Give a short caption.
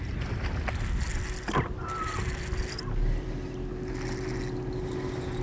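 Wind and water noise on a bass boat's front casting deck.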